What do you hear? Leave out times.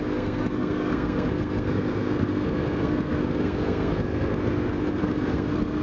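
Honda XRE 300's single-cylinder four-stroke engine running at cruising speed, with a steady rush of wind and road noise.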